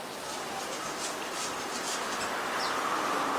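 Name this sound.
bird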